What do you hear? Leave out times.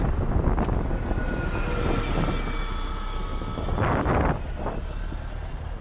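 Wind buffeting the microphone of a camera on a moving bicycle, with the rumble of riding over pavement.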